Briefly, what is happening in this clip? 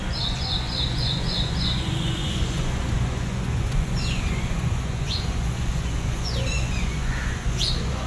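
Birds chirping.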